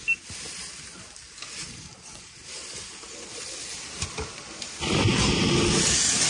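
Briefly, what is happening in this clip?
African elephants feeding at close range, with faint scattered clicks and rustles.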